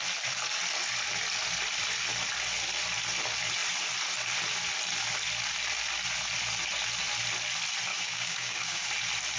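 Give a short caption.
Chicken pieces deep-frying in an aluminium pot of hot oil, a steady sizzle and bubbling as the water cooks out of the meat. A low steady hum runs underneath.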